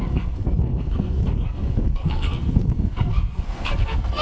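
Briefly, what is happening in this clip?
A flock of flamingos honking: several short calls.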